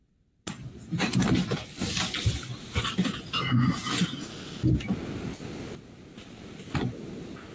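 Audio cuts in abruptly about half a second in as a video-call microphone opens, then picks up scattered clicks, bumps and rustling handling noise.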